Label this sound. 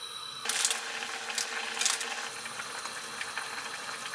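gas stove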